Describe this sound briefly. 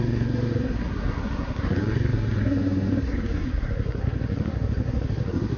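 Yamaha Ténéré 700's parallel-twin engine running on the move, its pitch climbing under throttle and dropping off again and again as the bike accelerates, shifts and slows.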